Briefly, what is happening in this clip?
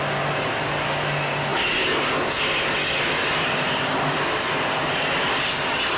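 A high-pressure jet washer runs with a steady motor hum under the loud hiss of its water jet spraying onto plastic air-conditioner parts.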